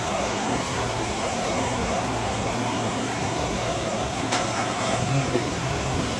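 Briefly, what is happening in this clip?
Amtrak Northeast Regional passenger train pulling out of the station. Its wheels and running gear make a steady rumbling rush.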